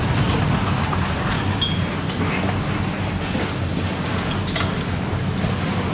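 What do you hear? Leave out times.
High-reach demolition excavator with a telescopic boom, its diesel engine running steadily while it works, with a continual crackle and crunch of concrete and debris breaking away and falling from the silo top.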